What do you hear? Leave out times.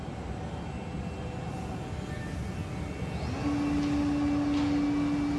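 SM-3725X2 multi-spindle CNC mortising machine running, a steady whine over a hissing, vacuum-like rush from its dust extraction.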